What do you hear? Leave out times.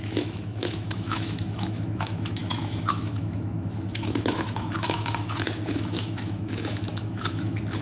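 A person chewing crunchy food, fried pork crackling and green papaya salad, with many short, sharp crackles and crunches scattered throughout. A steady low hum runs underneath.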